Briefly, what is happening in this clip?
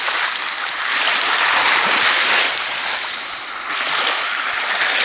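Small Sea of Azov waves washing up over a beach of crushed shells.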